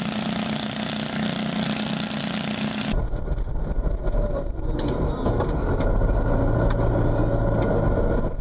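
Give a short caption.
Small garden tractor engine running hard as it pulls a sled.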